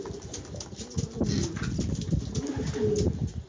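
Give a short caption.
Domestic pigeons cooing: repeated, overlapping coos that rise and fall in pitch.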